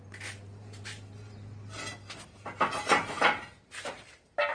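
Clay roof tiles clinking and clattering as they are pulled off and handled, a run of sharp knocks, loudest about three seconds in.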